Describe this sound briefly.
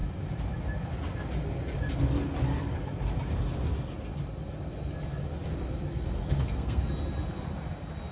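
Container freight train wagons rolling past: a steady low rumble of steel wheels on rail, with scattered clicks of wheels over rail joints.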